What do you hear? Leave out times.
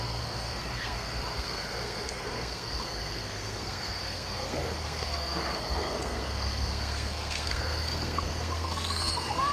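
Evening outdoor ambience: a steady, high, pulsing insect trill throughout.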